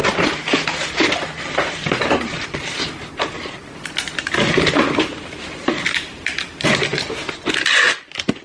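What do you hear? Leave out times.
A cardboard shipping box and its packing being handled while an item is packed into it.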